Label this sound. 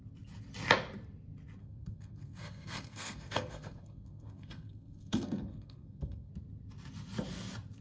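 knife chopping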